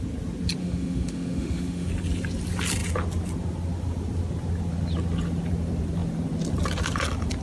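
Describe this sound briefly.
A steady low engine hum runs underneath.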